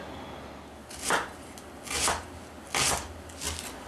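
Kitchen knife slicing a Japanese leek (negi) on a wooden cutting board: four unhurried cuts starting about a second in, each ending with the blade meeting the board, the first the loudest.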